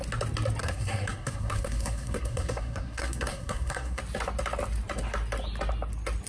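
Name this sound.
chicken pecking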